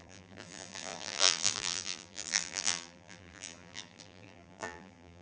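Foil wrapper of a Pokémon card booster pack crinkling and tearing as it is opened by hand, a quick run of crackles in the middle and one more near the end.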